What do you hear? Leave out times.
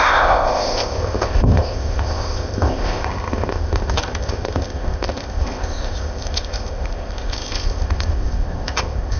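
Close handling noise from an angler in a kayak dealing with a freshly caught pike: scattered clicks, scrapes and knocks over a low steady rumble.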